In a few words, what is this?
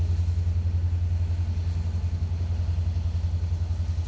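diesel locomotive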